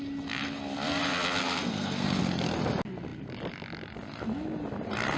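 Motocross bike engines revving hard as the bikes pass, the pitch rising and falling with the throttle. The sound changes abruptly about two and a half seconds in.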